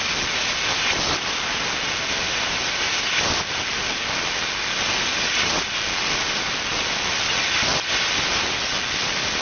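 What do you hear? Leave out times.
Laser engraving machine at work on an acrylic block: a steady hiss with faint, scattered ticks.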